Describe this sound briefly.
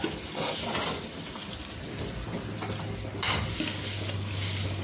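Cooking sounds: a utensil stirring and scraping in a pot.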